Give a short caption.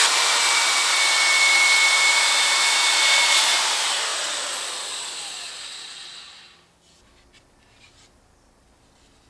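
Corded electric drill spinning a sanding disc against a maple bowl turning on a lathe: power sanding, a steady hiss with a thin motor whine.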